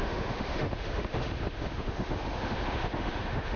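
Wind buffeting the microphone at the open window of a moving passenger train, over the steady running rumble of the carriage on the rails, with scattered faint knocks.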